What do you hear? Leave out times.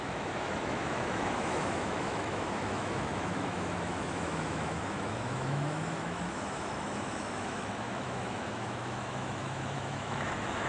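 A steady rush of road traffic and surf.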